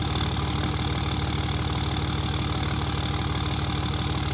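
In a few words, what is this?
diesel truck engine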